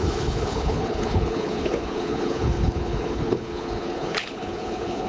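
Rumbling knocks and handling noise from a phone being moved about by hand, over a steady hum, with one sharp click about four seconds in.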